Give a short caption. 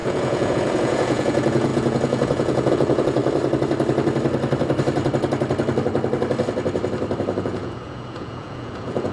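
Small metal lathe running steadily.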